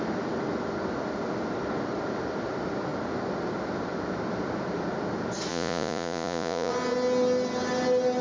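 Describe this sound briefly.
Madrid Metro Serie 5000 train standing at the platform with a steady rumbling hum.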